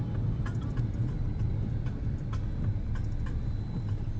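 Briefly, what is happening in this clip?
Car driving along a road, heard from inside the cabin: a steady low rumble of engine and tyres, with light clicks scattered through it.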